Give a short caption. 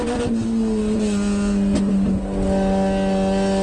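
A sport compact race car's engine heard from inside the cockpit, running hard as it laps an oval.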